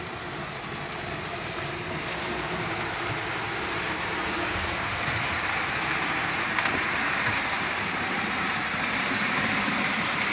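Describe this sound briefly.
Jouef HO-scale 141 steam locomotive model running along the layout track.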